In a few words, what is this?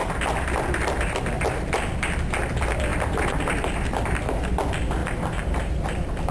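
applause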